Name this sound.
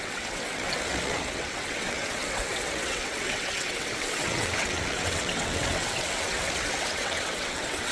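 ocean waves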